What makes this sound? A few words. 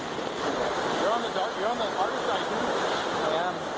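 rushing water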